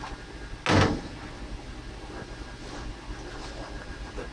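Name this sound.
cough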